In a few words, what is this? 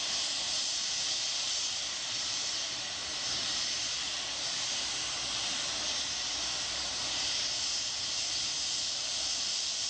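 helicopter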